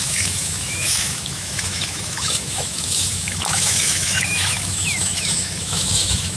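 Footsteps swishing through long grass and rice stalks, irregular rustling and brushing, with a few short faint high chirps scattered through.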